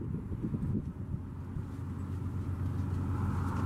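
BNSF diesel locomotives passing at low speed: a steady low engine drone with a few thuds, and a hiss that swells near the end.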